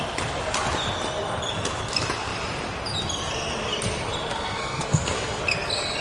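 Badminton rally: several sharp racket hits on the shuttlecock, the loudest about five seconds in, among short high-pitched squeaks of sports shoes on the wooden court floor.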